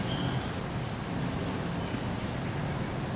參贊堂, Puli, Taiwan - Bats sound
Bats sound。
Zoon H2n (XY+MZ), CHEN, SHENG-WEN, 陳聖文